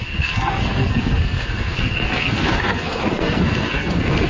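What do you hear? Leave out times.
Propain Tyee full-suspension mountain bike descending a dirt trail: a steady rush of tyre noise and wind buffeting the microphone, with frequent small knocks and rattles from the bike over bumps.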